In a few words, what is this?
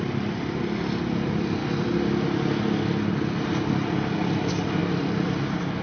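traffic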